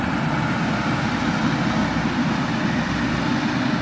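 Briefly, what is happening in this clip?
JCB backhoe loader's diesel engine running as the machine works.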